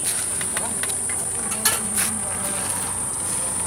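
Steady, high-pitched drone of insects singing in roadside vegetation, with a couple of faint clicks near the middle.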